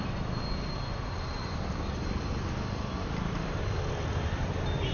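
Steady road traffic noise from passing motor vehicles, mostly a low rumble of engines and tyres. A faint high steady tone sounds through about the first half.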